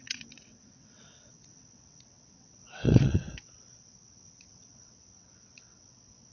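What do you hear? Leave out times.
Steady high-pitched chirring of crickets.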